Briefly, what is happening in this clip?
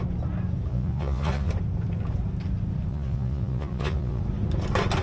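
High-pressure gas wok burner running with a steady low rush under a pan of frying batter, with scattered short clinks and scrapes as the metal pan is tilted and set back on the burner.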